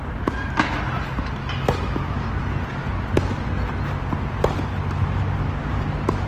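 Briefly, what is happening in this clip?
Tennis rally: a tennis ball struck back and forth by racquets, with sharp hits.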